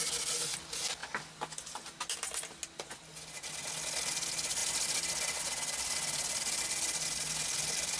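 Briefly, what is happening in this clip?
Hand scrubbing of the cast-iron slideways of an Atlas 7B metal shaper, with a cloth rag and a green abrasive pad rubbing back and forth on the metal.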